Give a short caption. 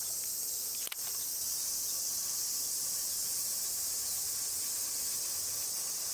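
A steady, high-pitched chorus of insects shrilling without a break.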